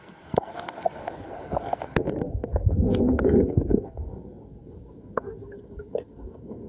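Muffled underwater rumbling and gurgling heard through a camera submerged beneath river ice, with scattered knocks and clicks; the rumble is loudest from about two to three and a half seconds in, then settles to a faint murmur.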